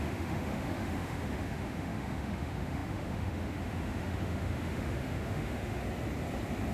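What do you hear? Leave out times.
Rough sea surf breaking on a beach: a steady, unbroken rush with a low rumble underneath.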